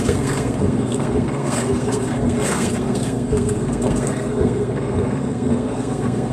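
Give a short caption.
Maytag wringer washer agitating a load in soapy water: water sloshing and swishing in the tub over a steady mechanical hum.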